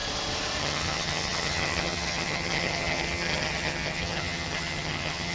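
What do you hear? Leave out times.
Motorcycle engine running steadily while riding.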